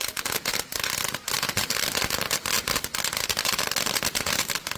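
A ground fountain firework crackling: a dense, rapid run of sharp pops and snaps from its crackling stars, which thins out suddenly near the end.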